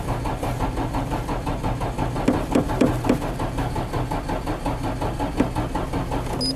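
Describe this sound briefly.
Nissan Skyline GT-R's RB26 straight-six being turned over weakly by its starter motor on a nearly dead battery, a faint, slow, even cranking that never catches.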